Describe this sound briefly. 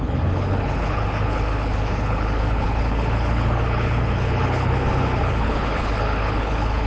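A car driving: steady engine rumble and road noise.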